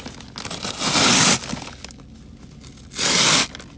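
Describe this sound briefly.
Clear plastic protective floor cover being pulled up off car carpet, crinkling and tearing in about five bursts.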